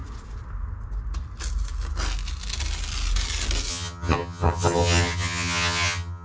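Paper stencil and masking being peeled off a freshly spray-painted board, crinkling and tearing, after a stretch of hissing a couple of seconds long.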